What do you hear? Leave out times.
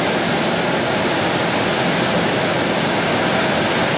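Steady, even hiss with no speech, tones or knocks: the background noise and tape hiss of an early-1980s home video recording of a quiet room.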